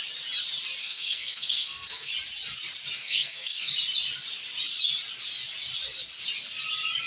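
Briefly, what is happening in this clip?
A colony of zebra finches chirping nonstop, many short high calls overlapping.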